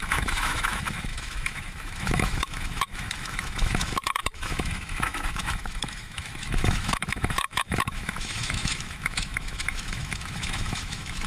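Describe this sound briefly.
Downhill mountain bike running fast over a dirt forest trail.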